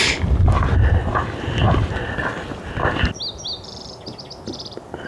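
A brief whoosh right at the start, then faint footsteps on a dirt trail. About halfway through, a small bird gives a few high chirps and a quick run of short high notes.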